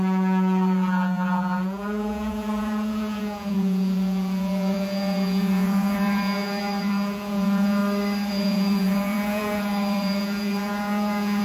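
Ozito random orbital sander running on a plywood cabinet: a steady electric motor whine that steps up in pitch about one and a half seconds in and wavers slightly as the pad is worked over the wood.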